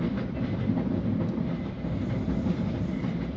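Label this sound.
vehicle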